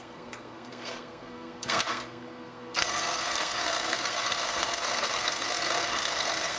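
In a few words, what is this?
welder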